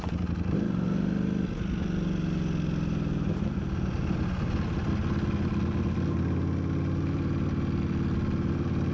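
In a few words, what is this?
motorcycle engine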